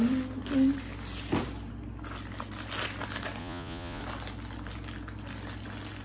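Packaging crinkling and rustling as a new item is unwrapped by hand, with a sharp click about one and a half seconds in.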